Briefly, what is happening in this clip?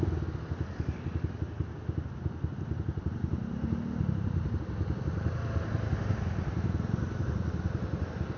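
Motorcycle riding in town traffic, its engine and a rough wind rumble on the microphone, with other motorbikes around.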